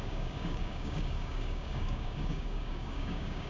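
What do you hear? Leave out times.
Moving passenger train heard from inside the carriage: a steady rumble of the wheels running on the rails, with faint scattered clicks from the track.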